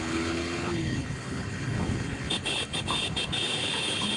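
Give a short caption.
Yamaha R15 V3's 155 cc single-cylinder engine accelerating hard through the gears.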